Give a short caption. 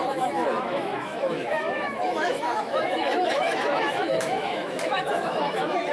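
Many people talking at once, overlapping conversation and chatter echoing in a large room.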